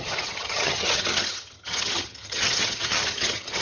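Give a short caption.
A thin clear plastic bag crinkling as a satellite speaker is pulled out of it and unwrapped.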